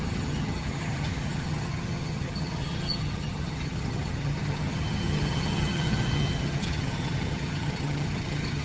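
Steady road traffic of cars and motorcycles passing through a city junction: engines and tyres rumbling, getting a little louder near the middle as vehicles pass close.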